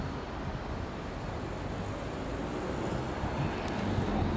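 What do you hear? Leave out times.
Class 69 diesel-electric locomotive hauling coaches slowly toward the listener, its engine rumble growing louder as it nears.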